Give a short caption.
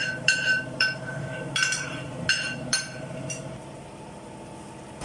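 A metal spoon clinking and scraping against an aluminium frying pan and pressure cooker, a run of sharp, short ringing clinks that comes in two busy spells, over a steady low hum.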